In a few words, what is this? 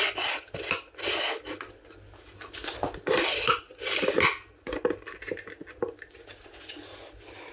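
drill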